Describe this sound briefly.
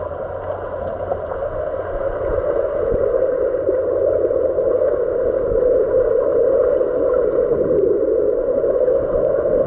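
Muffled underwater noise of pool water churned by swimmers' fins: a dense rushing with fine bubbly crackle, heard through an underwater camera's microphone.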